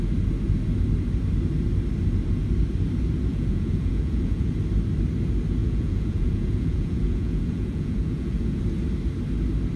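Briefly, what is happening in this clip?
Steady low rumble of a Southwest Boeing 737's jet engines and rushing air, heard inside the passenger cabin during the final approach to landing.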